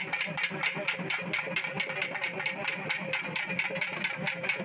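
Fast, even drumbeats from a festival drum band, several strokes a second, over a steady droning tone.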